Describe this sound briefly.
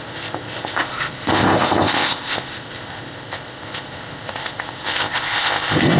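Paper pages and a card folder being handled and rustled, with two longer rustling stretches early on and scattered light taps and clicks of tools and paper against a cutting mat.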